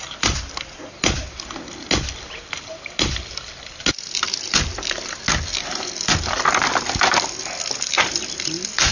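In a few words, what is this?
bamboo chopping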